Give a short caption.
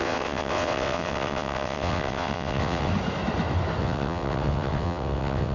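Tobu 20400 series electric commuter train approaching and running past on double track, with a rumble and a rhythmic clatter of its wheels over the rail joints.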